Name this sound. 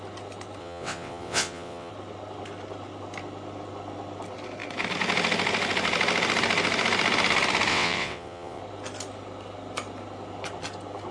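sewing machine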